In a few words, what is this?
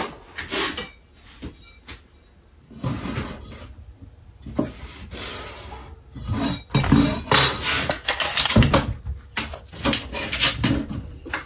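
table saw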